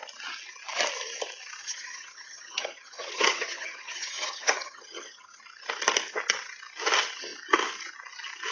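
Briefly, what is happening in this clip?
Close-miked crunching and wet chewing of reshaped ice coated thickly in matcha tea and milk powder: irregular sharp crunches as the ice is bitten and broken, with wet, slushy mouth sounds between them.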